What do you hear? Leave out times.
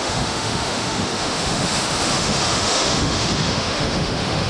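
Storm-driven sea: rough waves surging and breaking against rocks, with strong wind buffeting the microphone.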